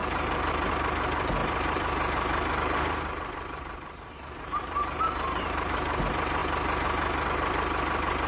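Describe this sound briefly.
Tractor engine idling steadily, with a knocking diesel-like clatter.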